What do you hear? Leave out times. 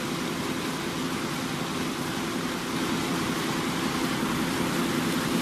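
Rope braiding machine running, its bobbin carriers whirling round the deck.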